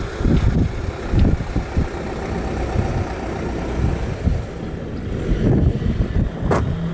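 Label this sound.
level crossing alarm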